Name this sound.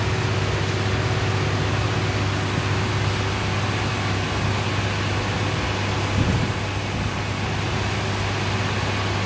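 machine hum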